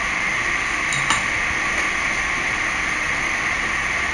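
Steady hiss of background noise, with one small sharp click about a second in as the rotor is fitted onto the viscometer's spindle coupling.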